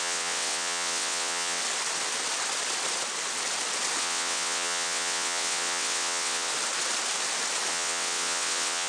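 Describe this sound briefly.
Water rushing over a low dam spillway and down a stone fish ladder: a steady hiss.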